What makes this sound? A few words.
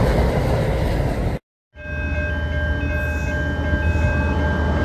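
freight train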